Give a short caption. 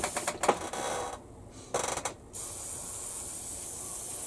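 Airbrush spraying paint with a steady hiss of air.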